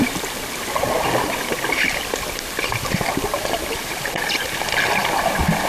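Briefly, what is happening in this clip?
Underwater water noise, heard from below the surface: muffled sloshing and gurgling that swells and fades, with a few sharp clicks.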